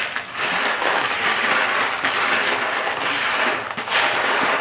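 Salted dry-roasted peanuts and M&M candies being stirred with a spoon in a plastic container: a steady, dense rattling clatter.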